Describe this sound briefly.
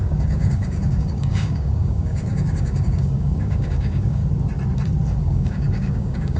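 Coloured pencil scratching on drawing paper in quick, uneven strokes as it fills in colour, over a steady low hum.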